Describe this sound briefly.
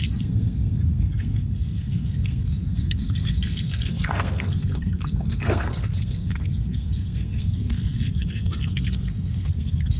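Hands splashing and scooping mud in shallow muddy water.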